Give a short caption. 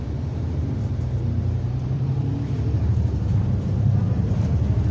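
Engine of a London double-decker bus heard from on board while it drives, with a deep steady drone.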